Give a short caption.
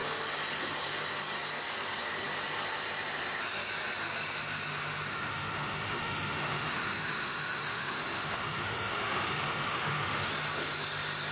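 Automatic wood-turning copy lathe running, its cutters working square wooden blanks into chair legs with a steady mix of motor hum and cutting noise.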